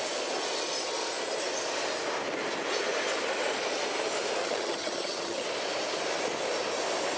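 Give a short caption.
Union Pacific diesel freight locomotive sounding its multi-chime air horn in two blasts.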